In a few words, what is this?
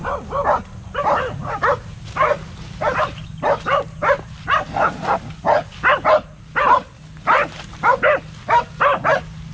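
dog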